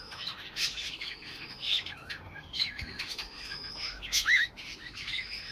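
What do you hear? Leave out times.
Cockatiels calling.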